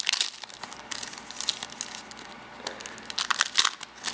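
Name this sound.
card pack wrapper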